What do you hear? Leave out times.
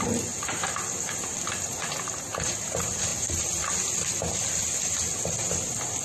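Curry leaves and dried red chillies frying in hot sesame oil in a clay pot: a steady sizzle with scattered pops and crackles.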